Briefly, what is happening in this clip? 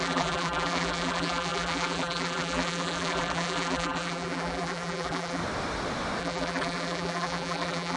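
Steady outdoor traffic noise.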